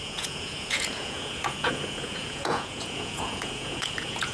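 Hen's eggshells being cracked and picked apart by hand over a ceramic bowl: a few sharp, irregular clicks. Underneath runs a steady high chirring of night insects.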